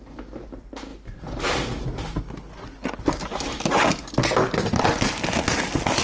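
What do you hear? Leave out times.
Crinkling and rustling of the plastic wrapping and foil packs of a box of Panini Select trading cards being unwrapped and handled.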